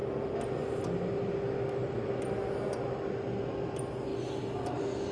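Handheld ultrasonic plastic welder with its horn pressed into a plastic reservoir: a steady hum with short high-pitched squeals. A brief squeal comes a little past halfway, and a louder one follows about a second and a half later.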